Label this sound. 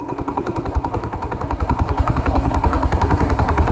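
boat engine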